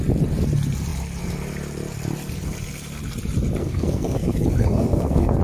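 Spring water pouring from a bamboo pipe spout into plastic water containers, with low wind rumble on the microphone. The noise dips a little in the middle and comes back louder.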